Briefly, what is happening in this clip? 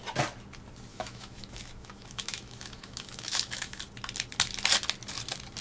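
Foil trading-card pack wrappers crinkling and being torn open, along with cardboard box and card handling.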